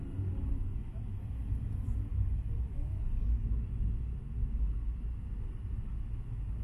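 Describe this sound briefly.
Van driving on a road, heard from inside the cabin: a steady low engine and road rumble.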